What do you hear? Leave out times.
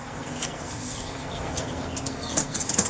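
Utility knife cutting through a cardboard water-heater carton: scratchy slicing.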